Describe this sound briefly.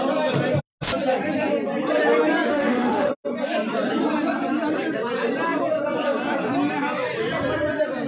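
Several people talking at once, overlapping in a large hall.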